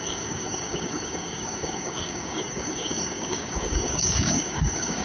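A metal spatula scrapes and knocks against a metal kadai while stirring frying onion-ginger masala, in a few short strokes near the end, the loudest about a second before the end. Underneath is a faint steady high-pitched whine with soft regular pips.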